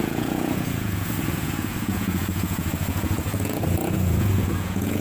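A motorcycle engine running close by, its pitch rising and falling as the revs change.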